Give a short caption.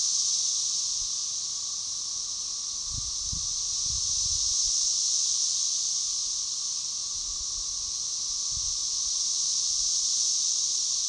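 A chorus of 13-year periodical cicadas (Magicicada tredecassini) calling in synchrony.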